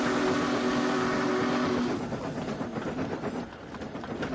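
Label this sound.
steam train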